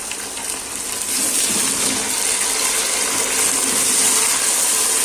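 Raw mutton pieces sizzling in hot ghee with fried onions in a pressure cooker as they are stirred: the meat has just gone in and is searing. A steady hiss that grows louder about one and a half seconds in.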